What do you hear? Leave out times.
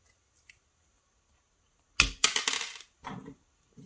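Sparse small metal clicks and scrapes as the retaining clips are worked off a euro-profile lock cylinder's cores.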